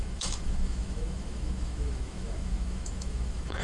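A single sharp click of a computer key or mouse button about half a second in, as the typed command is entered, then low room tone with a couple of faint clicks about three seconds in and a soft hiss just before the end.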